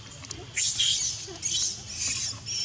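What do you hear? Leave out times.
A baby macaque squealing.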